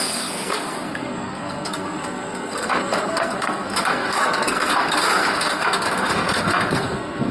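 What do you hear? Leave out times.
Gabion mesh edge-winding machine running, winding the border wire onto hexagonal wire mesh.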